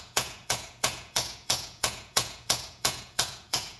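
A hammer strikes a steel drift tool in a steady run of sharp taps, about three a second. Each tap drives the reverse detent liner bushing deeper into the ZF S5D320Z gearbox case.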